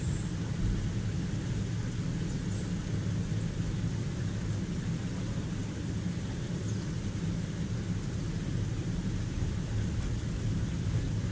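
Water running steadily through a narrow stone-walled drainage ditch: an even low rumble with a hiss above it.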